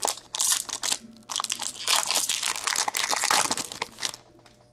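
Hockey card pack wrapper being torn open and crinkled in the hands, a run of crackling and crunching that stops after about four seconds.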